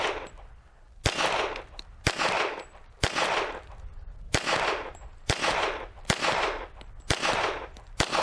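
Hi-Point .45 ACP pistol firing nine rounds of 230-grain full metal jacket at a steady pace of about one shot a second, emptying its nine-round magazine. Each shot is followed by a long echo.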